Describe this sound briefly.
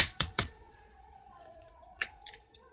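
Eggs being cracked on the rim of a glass bowl: sharp taps and clicks of shell on glass.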